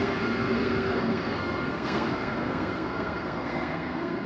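Amtrak Keystone train hauled by ACS-64 electric locomotives passing close by on the station track: a steady rumble of the train running, with steady humming tones over it, easing off slightly as the rear locomotive goes by.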